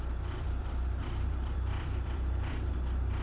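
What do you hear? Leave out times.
Irisbus Citelis 18 articulated city bus idling while stationary.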